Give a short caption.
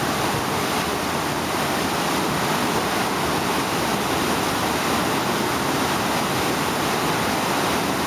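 Water cascading down a rock face in a man-made waterfall: a loud, steady rush.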